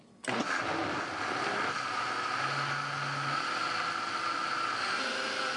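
High-speed countertop blender starting up about half a second in and then running steadily with a high whine, blending soaked chickpeas and water into a smooth chickpea milk.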